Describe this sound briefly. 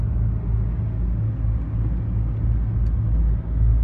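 Steady low drone of a lorry's diesel engine and road noise heard from inside the cab as the truck moves slowly in traffic.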